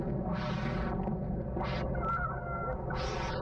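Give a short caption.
Men shouting commands repeatedly, about five loud drawn-out calls, over a steady rush of wind, spray and water on the deck of a fast-moving semi-submersible boat.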